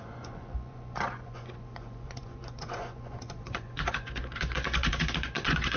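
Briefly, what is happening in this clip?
Computer keyboard typing: a few scattered keystrokes.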